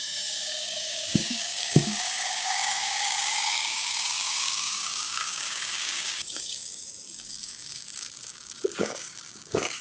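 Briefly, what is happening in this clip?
Dark soda poured from a plastic bottle into a glass mug, fizzing.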